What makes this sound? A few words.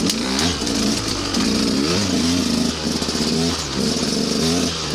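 motorcycle engine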